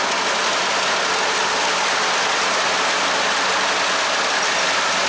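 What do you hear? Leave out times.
Kubota ARN460 combine harvester running under load as it cuts and threshes rice, its engine and threshing machinery giving a loud, dense, steady mechanical noise with a constant hum.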